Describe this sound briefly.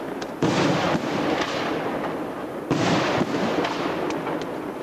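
Fireworks display of aerial shells bursting one after another without a break: a continuous dense crackling.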